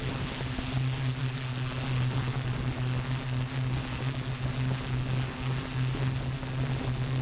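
Multirotor drone's electric motors and 15x5.5 propellers running steadily in flight, heard from the onboard camera as a low, wavering hum with a thin high whine over it. Wind buffets the microphone, making a rough rushing noise underneath.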